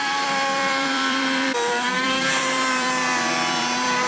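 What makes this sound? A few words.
router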